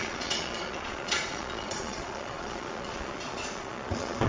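Scattered small metal clicks and clinks of screws and a hex key against the metal parts of a printer stand as screws are fitted into a leg base, with a dull thump near the end.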